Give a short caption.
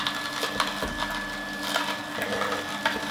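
Horizontal slow juicer crushing carrot pieces pressed down its chute with a plunger: a steady low motor hum with irregular cracks and clicks as the auger grinds the carrot.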